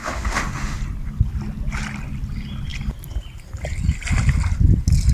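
Water splashing and sloshing beside a float tube as a hooked wels catfish is fought at the surface, in irregular patches, with one sharp knock about a second in. A steady low wind rumble on the microphone runs underneath.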